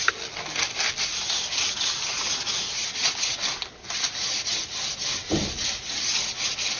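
A dry paper towel rubbed quickly back and forth over a placemat to dry it, a steady run of scrubbing strokes. About five and a half seconds in there is a short low falling note.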